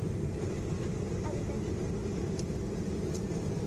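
Airliner's jet engines running, heard inside the cabin as a steady low rumble while the plane rolls along the taxiway.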